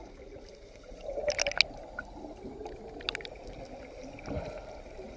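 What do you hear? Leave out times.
Muffled underwater water noise: bubbling and gurgling.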